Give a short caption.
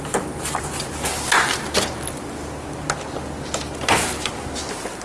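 Plastic push-in retaining buttons snapping into the holes of a plastic radiator cover.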